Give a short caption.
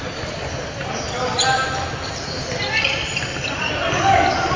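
Futsal players calling out to each other in a large, echoing indoor hall, with a futsal ball being kicked and bouncing on the wooden court. Several sharp ball strikes stand out through the stretch.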